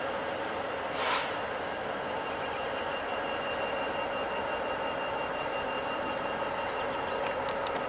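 Freight train's lead diesel locomotives rolling slowly past, a steady running sound with a short hiss about a second in and a few light clicks near the end.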